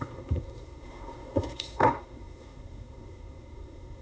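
A few soft taps and clicks of a roll of washi tape and paper being handled on a desk as the tape is unrolled and laid onto the planner page, with one sharper click about two seconds in.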